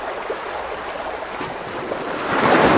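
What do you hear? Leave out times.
Ocean waves washing onto a shore.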